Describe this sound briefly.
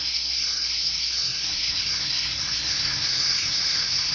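A steady, even hiss of static-like noise, strongest in the high register, with no tones or beats in it.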